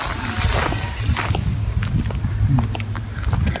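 Footsteps on dry soil and pine-needle litter, with a few short crackles among them, over a low steady rumble on the microphone.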